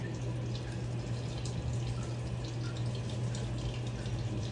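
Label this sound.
washing machine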